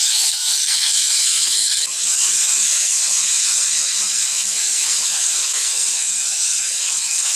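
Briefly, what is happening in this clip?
Chicken kebab skewers, cherry tomatoes and green peppers sizzling in an oiled grill pan: a steady crackling hiss.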